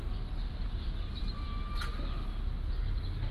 Qingshui Rd., Nangan Township - Small village
In the corner of the road, Small village, Traffic Sound
14 October 2014, 09:15